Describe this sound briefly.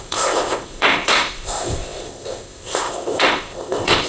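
Small wooden blocks being handled on a wooden tabletop: several sharp wooden clicks and knocks as blocks are picked up, set down and knocked together, with some sliding and rubbing between them.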